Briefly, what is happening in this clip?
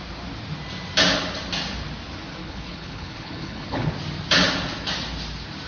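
Mono Omega wirecut cookie depositor cycling as it cuts and deposits dough pieces.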